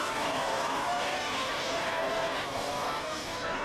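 250cc two-stroke Grand Prix road-racing motorcycles at full race pace, their engine notes dipping in pitch and then climbing again as the bikes go through a corner.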